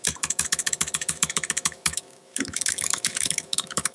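Typing on a laptop keyboard: two quick runs of key clicks with a short pause about two seconds in.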